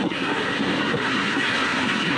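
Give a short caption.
Large helicopter running close by, a steady drone of rotor and turbines while it hovers.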